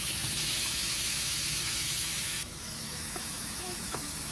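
Cabbage and meat stir-frying in a wok over high heat: a loud, steady hiss. About two and a half seconds in it drops to a quieter sizzle as the food steams on a hot iron serving plate.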